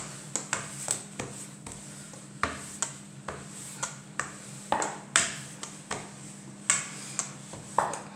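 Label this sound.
rolling pin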